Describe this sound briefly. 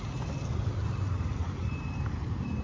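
Road traffic at a roundabout: a steady rumble of passing motorcycles and cars, swelling briefly now and then as vehicles go by close.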